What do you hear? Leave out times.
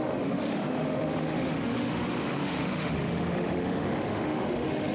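A pack of flat track racing motorcycles on a dirt oval, several engines at once revving up and falling back again and again as the bikes slide through the turns and power down the straights.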